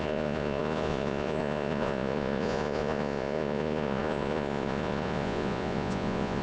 Soundscapes > Urban
WAITING ROOM (LOBBY)
Recording the waiting zone of the train station, where there are some seats and some people waiting to take his holes trains.
DIALYSOUNDS, PEOPLE, PUBLICADRESS, TRAIN